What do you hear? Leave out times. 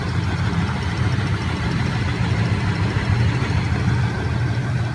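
Battery-powered electric motor driving a magnet crankshaft machine with a heavy flywheel, running steadily: a low even drone with a faint steady whine above it.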